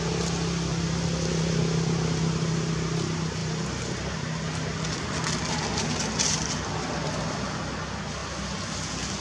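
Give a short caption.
A steady low hum of a motor vehicle's engine runs underneath.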